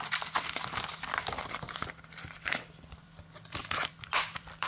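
A plastic Blu-ray case and its paper artwork insert being handled: rustling and crinkling with scattered light taps, then two sharp clicks near the end.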